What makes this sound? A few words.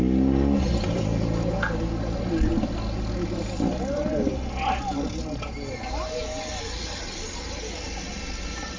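motor vehicle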